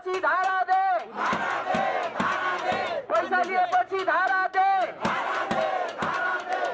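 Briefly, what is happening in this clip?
A crowd of protesters shouting slogans together in short, repeated phrases, led by a man on a microphone.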